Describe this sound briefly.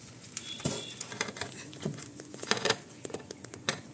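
Irregular crinkling and light clicks from handling thin disposable plastic cups and dry potting mix.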